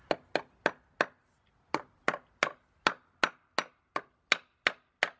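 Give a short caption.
A hammer knocking a wooden block into place under a PVC faucet pipe as a support.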